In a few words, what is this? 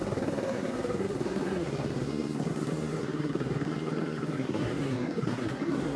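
snowmobile engine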